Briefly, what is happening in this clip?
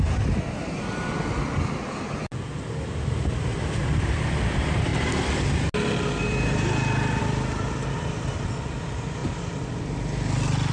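Car engine and road noise, a steady low rumble, with street traffic.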